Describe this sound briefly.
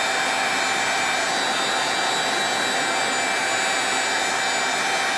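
Handheld craft heat tool blowing hot air steadily to dry wet water-based stain on a card.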